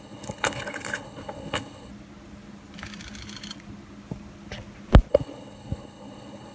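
Small 12 V DC geared motor whirring briefly twice, each run about half a second, as the motor driver pulses it, with light clicks of handling and one sharp, loud click about four and a half seconds in.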